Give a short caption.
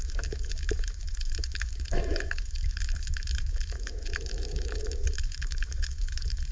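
Underwater ambience picked up by a camera in shallow water: a steady low rumble under a constant fine crackling of tiny clicks.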